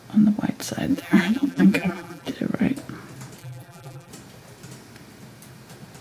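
Low, indistinct speech with a few sharp clicks for about the first three seconds, then quiet room tone with a faint low hum.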